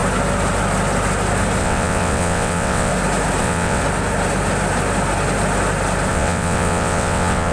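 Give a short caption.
Tractor-driven wheat thresher running steadily: a loud, constant machine drone with the low hum of the engine under it.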